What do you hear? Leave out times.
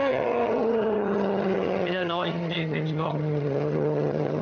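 Racing motorcycle engines at high revs going past one after another, their pitch rising and falling as the riders change gear and as each bike passes.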